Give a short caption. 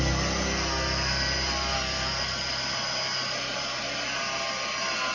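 Makita jigsaw running, its blade cutting through a wooden drawer panel.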